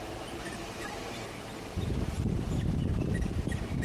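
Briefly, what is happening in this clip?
Riverside ambience: a steady rush of flowing water, with scattered short, high bird calls.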